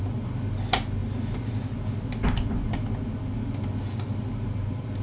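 Room tone: a steady low hum with a few short, faint clicks scattered through it, the sharpest about half a second in.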